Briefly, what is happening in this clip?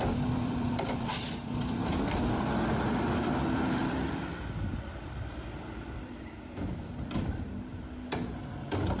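Front-loading garbage truck with a Curotto-Can automated arm at work.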